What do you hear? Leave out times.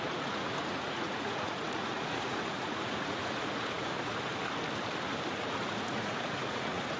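Fast-flowing rocky creek splashing over stones: a steady, unbroken rush of water.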